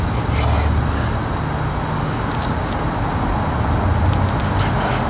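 Steady low rumble of distant traffic, with a few light clicks of a chef's knife striking a wooden cutting board as raw chicken breast is sliced.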